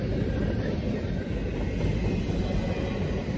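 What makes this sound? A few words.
freight train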